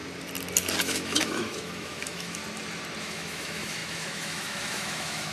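A steady low mechanical hum, like an engine running, with a few short knocks and rustles about half a second in and again near the end.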